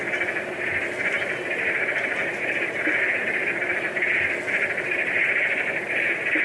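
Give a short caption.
Night chorus of frogs.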